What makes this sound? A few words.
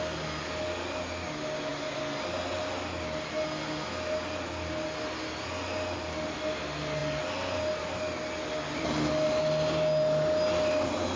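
vacuum cleaner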